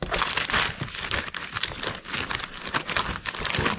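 A clear plastic bag crinkling as a paper user guide inside it is handled: a dense run of crackles that starts about a quarter second in.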